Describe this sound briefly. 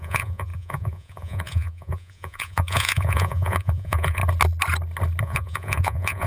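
Handling noise from a camera mounted on the barrel of a Tippmann A5 paintball marker while the player runs through grass: dense, irregular knocks and rustling over a steady low rumble.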